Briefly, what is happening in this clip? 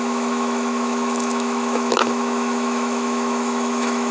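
Steady electrical hum, with small clicks of hand work on a handheld GPS and hobby knife on a desk.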